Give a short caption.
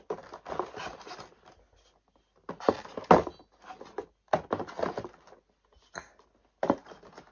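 Ceramic mugs being set one by one back into a cardboard gift box: repeated knocks and thunks of mug against cardboard, with cardboard scraping, coming in short clusters separated by brief pauses.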